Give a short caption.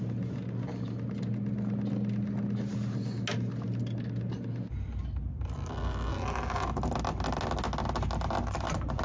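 Pliers working the plastic radiator drain petcock of a Dodge Charger SRT Hellcat, giving scattered sharp clicks and scrapes over a steady low hum.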